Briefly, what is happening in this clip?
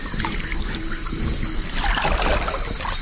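Water sloshing and trickling around a small boat as a catfish-baited set line is lifted from the river, over a steady high drone of insects.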